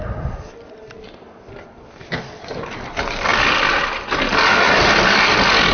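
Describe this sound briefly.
Insulated sectional overhead garage door being pushed up by hand.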